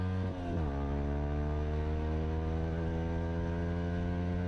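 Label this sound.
motorcycle exhaust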